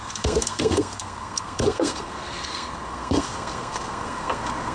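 Lip smacks and small pops of two people puffing hard on cigarillo blunts: a handful of short, uneven clicks over the first few seconds, with soft breathy exhaling.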